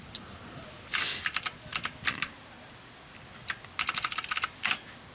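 Typing on a computer keyboard: two short runs of keystrokes, the second ending in a louder single key press.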